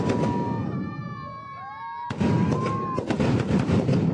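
Fireworks and firecrackers going off in rapid, overlapping bangs and crackles. About a second in the bangs pause and a high whistle with many overtones sounds, then the dense crackling starts again just past halfway.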